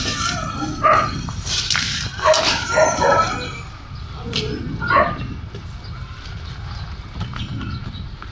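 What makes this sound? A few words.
dog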